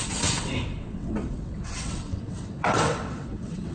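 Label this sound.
metal bowl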